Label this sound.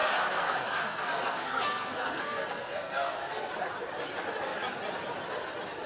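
audience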